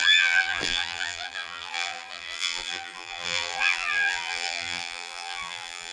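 Roller coaster riders laughing and squealing, with a loud shriek just after the start and another about three and a half seconds in.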